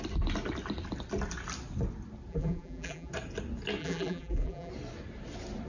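Bottled spring water pouring from a plastic bottle into a clear plastic cup, a running stream of liquid, with a few light clicks and knocks along the way.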